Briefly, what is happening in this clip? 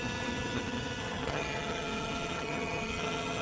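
Italkit 80cc-kitted Derbi two-stroke engine screaming at high revs under full throttle, with wind rushing past.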